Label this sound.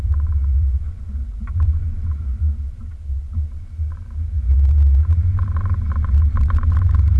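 off-road vehicle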